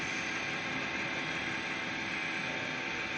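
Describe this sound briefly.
Turbo balancing machine spinning a turbocharger's rotor during an unbalance measurement run: a steady mechanical whirr with several steady whining tones.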